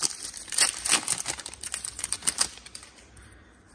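Foil wrapper of a hockey card pack being torn open by hand: a quick run of crinkles and rips through the first two and a half seconds or so, then only faint handling.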